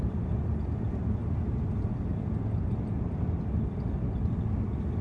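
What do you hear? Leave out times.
Steady low rumble of an airliner's engines and rushing air, heard from inside the passenger cabin during the descent to land.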